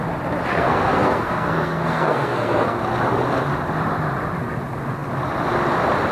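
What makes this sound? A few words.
ocean waves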